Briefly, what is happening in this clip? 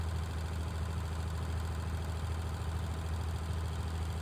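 Boat engine running steadily while underway: a loud, even low drone that does not change, with the wash of the boat's wake.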